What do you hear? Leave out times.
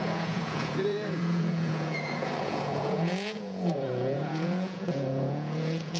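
Rally cars on a gravel forest stage, the engines revving up and down through gear changes as they approach and pass, with occasional sharp cracks.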